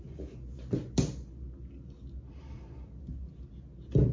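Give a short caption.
A few sharp knocks and clatters of hickory golf clubs being handled and laid down on a workbench.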